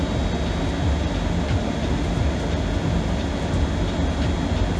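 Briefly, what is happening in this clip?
Steady low rumble of background noise with a faint high-pitched whine that holds unchanged throughout.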